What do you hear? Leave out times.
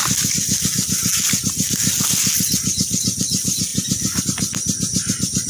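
Muddy irrigation water rushing along an earthen field channel, over the steady, rapid thudding of a single-cylinder Peter diesel engine driving the water pump.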